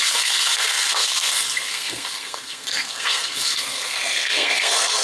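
Catla fish steaks sizzling and crackling in hot oil in a non-stick frying pan as they are turned over with a silicone spatula. The sizzle is loudest for the first second or so, eases off, then picks up again.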